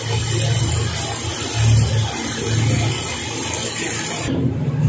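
Water being poured by the cupful into a pot of fried chicken masala, a steady splashing hiss that stops about four and a half seconds in.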